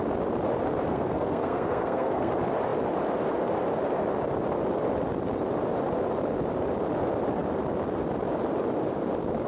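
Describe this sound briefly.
BMW E34 540i's V8 engine idling.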